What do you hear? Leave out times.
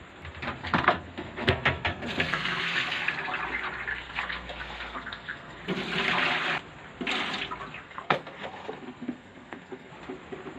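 Water being scooped with a plastic dipper and poured into a large aluminium steamer pot.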